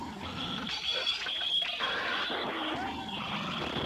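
Experimental tape-collage sound: a dense, shifting layer of noises with short wavering pitch glides, over a thin high steady tone that fades out about halfway through.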